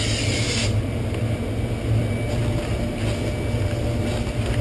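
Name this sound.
spray can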